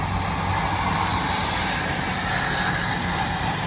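Small hand plane shaving a wooden wing leading edge with a light touch, a faint, steady scraping hiss with a low hum underneath.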